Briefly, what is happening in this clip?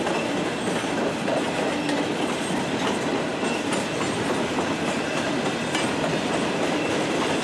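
A freight train of empty Norfolk Southern coal hopper cars rolling past, its steel wheels on the rails making a loud, steady noise.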